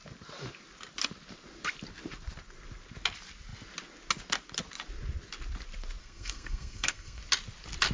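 Footsteps on rocky ground: irregular sharp clicks and knocks of boots and gear on stone, with a low rumble rising from about halfway through.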